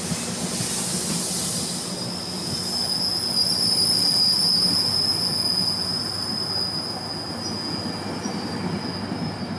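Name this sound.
train wheels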